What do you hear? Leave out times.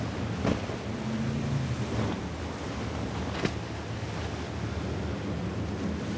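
Twin-outboard centre-console fishing boats running past through choppy water: a low, steady engine drone under wave wash and wind buffeting the microphone, with a few sharp knocks.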